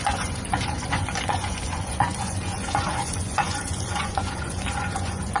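Black plastic spatula stirring and tapping against a nonstick frying pan as cashew pieces roast in ghee. Irregular light taps come about once or twice a second over a steady low hum.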